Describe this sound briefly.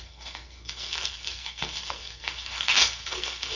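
Paper packaging being unwrapped by hand.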